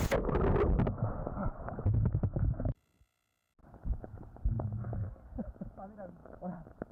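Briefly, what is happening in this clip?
A person slipping and falling into a knee-deep irrigation channel.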